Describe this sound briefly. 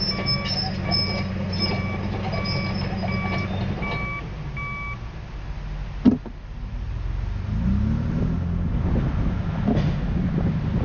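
A vehicle backup alarm beeping over and over at two pitches above a steady low engine idle.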